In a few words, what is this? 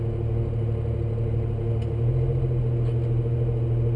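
car engine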